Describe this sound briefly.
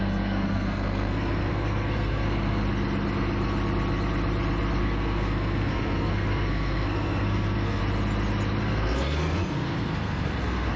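A modified John Deere pulling tractor's engine idling steadily.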